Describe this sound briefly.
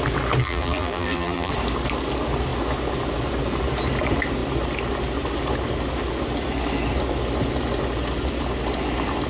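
Thick curry sauce simmering and bubbling in a stainless steel pan, with a few sharp clicks of a plastic spatula against the pan.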